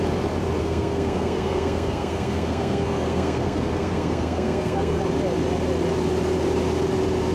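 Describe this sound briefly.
A machine drone running steadily, with a constant low hum and a steady held mid tone under it.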